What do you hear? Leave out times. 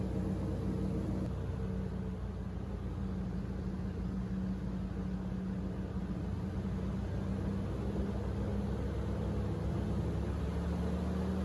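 Airboat's engine and air propeller running loud and steady under way.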